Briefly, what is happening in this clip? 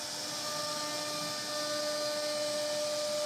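CNC router spindle running as its bit cuts grooves into a wooden board: a steady whine with a strong hiss from the cutting, its higher tones shifting as the cut goes.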